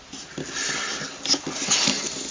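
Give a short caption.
Plastic printer parts being handled and pried apart by hand: scattered small clicks and light scraping.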